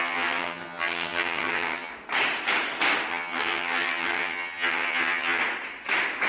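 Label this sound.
clapping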